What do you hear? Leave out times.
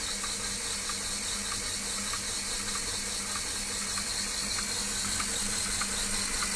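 Sealion 30cc four-cylinder overhead-cam model engine being turned over by the lathe through a belt for running in: a steady mechanical whirr with a fast, even ticking over the hum of the lathe motor.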